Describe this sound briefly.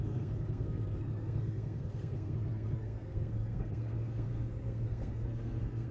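Snowmobile engine running with a steady low drone.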